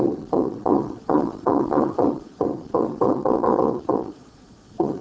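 Pen stylus tapping on a touchscreen while handwriting: a quick run of short, sharp knocks, about three or four a second, with a brief pause near the end.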